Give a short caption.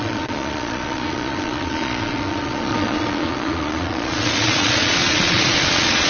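Vacuum lift running with a steady machine hum.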